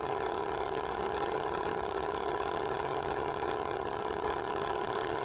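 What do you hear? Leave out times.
Wheeler portable electric tire inflator's compressor running with a steady hum as it pumps a tire up. The pressure is still climbing toward its 40 psi preset, so the pump has not yet shut off.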